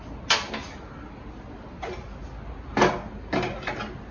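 Clay cooking pot being set down and shifted on a gas stove's metal burner grate: a handful of short, sharp knocks spread through, the loudest about three seconds in.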